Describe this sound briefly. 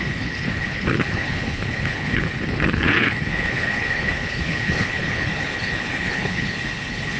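Riding noise of a bicycle on a paved trail, picked up by a camera mounted on the bike.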